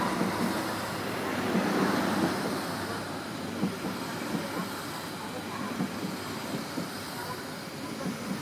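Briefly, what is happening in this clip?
Gajayana executive passenger train passing close by: its wheels rumble and clack irregularly over the rail joints.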